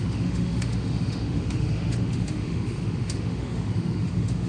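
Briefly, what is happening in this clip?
Close-up eating sounds: chewing with small wet mouth clicks and fingers handling rice and an aluminium foil tray.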